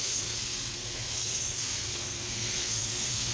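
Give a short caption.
Mini jet touch-up spray gun hissing as it lays a control coat of silver basecoat at lowered air pressure.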